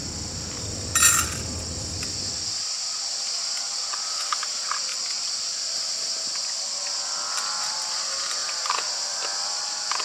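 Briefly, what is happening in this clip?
Autumn insects chirring in a steady high chorus.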